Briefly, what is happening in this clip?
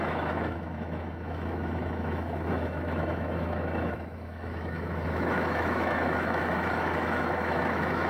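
Borewell drilling rig running, its engine a steady low drone under a loud rush of compressed air and water blowing out of the borehole, the sign that the bore has struck water.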